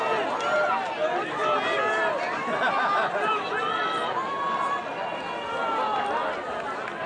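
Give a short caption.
Crowd of spectators in the stands, many voices talking over one another.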